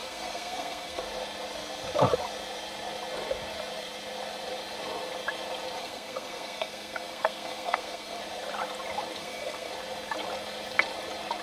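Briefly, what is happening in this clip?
Underwater ambience: a steady watery hiss with a faint low hum, broken by scattered short clicks and pops.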